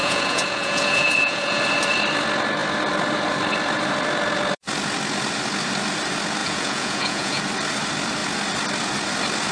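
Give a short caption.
Metal lathe running steadily with its chuck spinning, a hum with several steady tones.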